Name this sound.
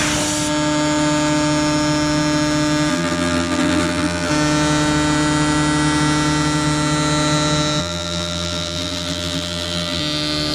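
CNC mill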